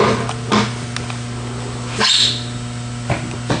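Knocks and clunks of the Rotovac 360i's cleaning head being worked off the machine, then one short, loud squeak about two seconds in, over a steady electrical hum.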